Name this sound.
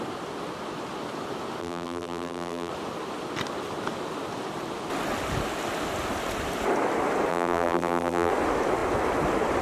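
river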